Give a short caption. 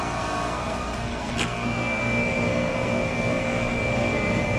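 Heat pump outdoor unit running in heat mode with its outdoor fan switched off by a mild weather switch: the compressor gives a steady hum with several steady tones. The fan is held off to keep head pressure down on a mismatched system.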